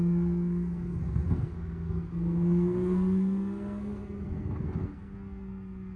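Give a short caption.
Toyota A90 Supra's engine heard from inside the cabin while driving.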